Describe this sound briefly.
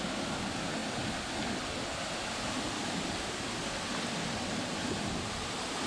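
Steady rush of a waterfall pouring into a rock plunge pool, heard from just above the water.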